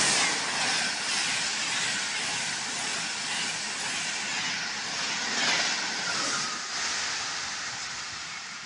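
Trenitalia Frecciarossa high-speed electric train running through the station: a loud rush of wheel and air noise that builds as the train arrives. It stays strong while the carriages go by, then fades away over the last few seconds.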